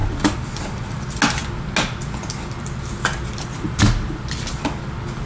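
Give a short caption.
Clear plastic card holders and trading cards being handled: a handful of sharp clicks and taps at uneven intervals.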